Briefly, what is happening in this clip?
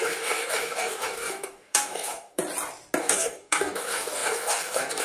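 Spoon stirring and scraping a thick glue-and-baking-soda slime mixture around a metal bowl, with several brief pauses in the stirring.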